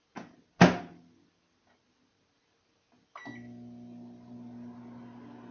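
Microwave oven: a loud clunk as its door shuts about half a second in, then a keypad beep and the oven starts running with a steady hum from about three seconds in.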